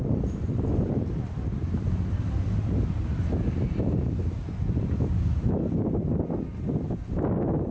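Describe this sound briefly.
Wind buffeting the microphone.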